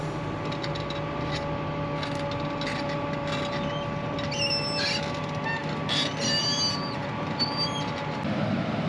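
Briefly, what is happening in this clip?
Link-Belt 330 diesel excavator running under load as it lifts and carries a heavy oak trunk, with a steady hydraulic whine over the engine and scattered sharp clanks and knocks.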